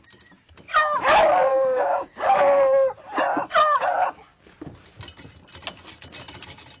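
Beagles howling and yipping in four loud bursts over about three seconds, followed by a run of small clicks.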